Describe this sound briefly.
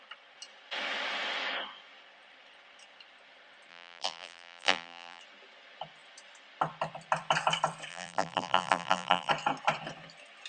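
Hot steel part quenched in a tin of oil: a short hiss as it goes in.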